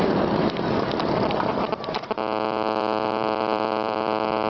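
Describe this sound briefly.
Busy outdoor street noise.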